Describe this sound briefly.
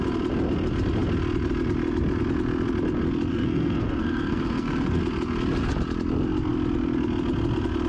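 Yamaha YZ250 two-stroke dirt bike engine running under the rider on a trail, heard on board.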